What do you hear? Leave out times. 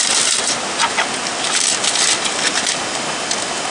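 Hamster scrabbling about its wire cage: several bursts of light clicking and rattling with short quiet gaps between.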